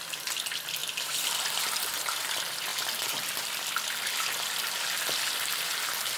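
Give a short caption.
Raw chicken pieces sizzling and crackling in hot oil in a wok.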